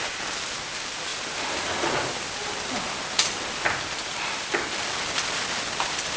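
A few sharp clacks and knocks over a steady hiss, the loudest about three seconds in, from armoured heavy-combat fighters' rattan weapons and armour as they move and spar.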